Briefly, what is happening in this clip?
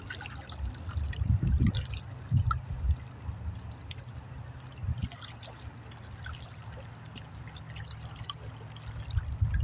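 Small waves lapping and trickling against a rocky lakeshore, with scattered faint splashes and drips.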